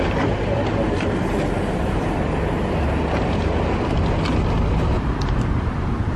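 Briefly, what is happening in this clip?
Shopping cart rolling over pavement, its wheels rattling and rumbling under the load. Plastic shopping bags rustle.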